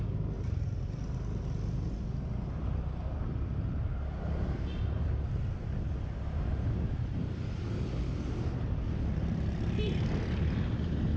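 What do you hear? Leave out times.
Honda Click 150i single-cylinder scooter riding along a wet street, its engine and tyres under a steady low rumble of wind buffeting an unprotected GoPro microphone.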